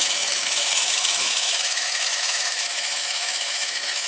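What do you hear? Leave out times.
Clockwork motor of a restored post-war Tri-ang Minic toy double-decker bus running.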